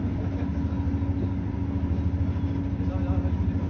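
Steady low rumble and hum inside a passenger train carriage.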